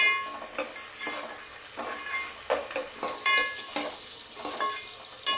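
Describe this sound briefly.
Sliced onions, green chillies and cashews sizzling as they fry in oil in an aluminium pot, while a ladle stirs them. The ladle knocks against the pot several times with ringing metallic clinks.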